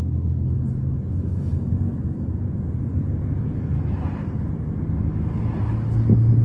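Steady low road and engine rumble inside a moving car's cabin, with a brief hiss right at the start.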